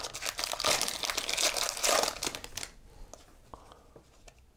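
Shiny foil wrapper of an Upper Deck hockey card pack being torn open and crinkled, for about three seconds. Then only faint, soft ticks as the cards are leafed through.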